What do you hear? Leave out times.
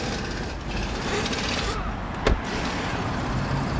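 Steady rushing noise of road traffic passing.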